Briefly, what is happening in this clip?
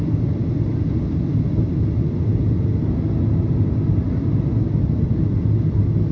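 Steady low cabin rumble of a Boeing 737-800 descending on approach, its CFM56 engines and the airflow heard from inside the passenger cabin.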